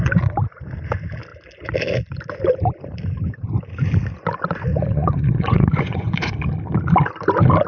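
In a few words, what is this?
water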